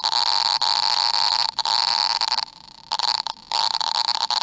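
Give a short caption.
Hiss of random electrical noise from a reverse-biased PN junction of an NPN transistor, amplified by an LM386 and played through a small speaker.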